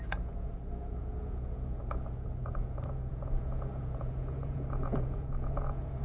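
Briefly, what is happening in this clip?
Car engine running at low, steady revs, heard from inside the cabin, with scattered sharp clicks and rattles.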